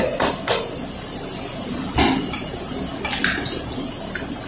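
An egg tapped four times in quick succession against the rim of a mixing bowl, then a single knock about two seconds later. Soft cracking near the end as the shell is pulled apart over the bowl.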